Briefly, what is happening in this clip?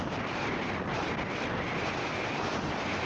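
Loud, steady rush of wind buffeting a phone microphone on a moving motorcycle, mixed with the motorcycle's running engine and road noise.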